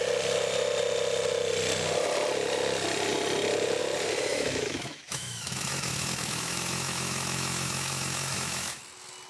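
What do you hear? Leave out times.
Corded drill boring holes through vinyl siding and the wood wall behind it, running in long stretches broken by a few short trigger pulses and pauses.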